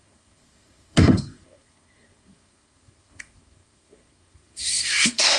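A single dull knock about half a second in, then paper sheets rustling and sliding under a hand for about a second near the end, closed by a short click.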